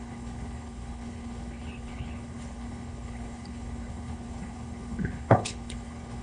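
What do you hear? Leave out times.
A steady low hum runs throughout.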